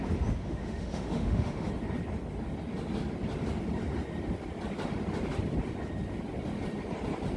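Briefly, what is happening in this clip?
NS ICMm 'Koploper' electric intercity train running across a steel railway bridge.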